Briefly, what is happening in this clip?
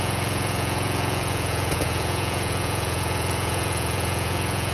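Riding lawn mower's 19.5 hp engine running steadily.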